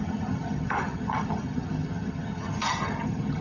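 Metal kitchen utensils clinking against a stainless steel soup pot while stirring: a sharp clink about half a second in, a lighter one just after, and another about two and a half seconds in, over a steady low hum.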